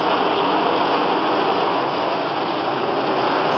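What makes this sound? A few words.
race car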